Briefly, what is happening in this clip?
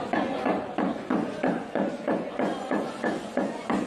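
Meat cleaver chopping and mincing meat on a round wooden chopping block.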